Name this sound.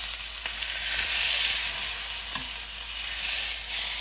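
searing meat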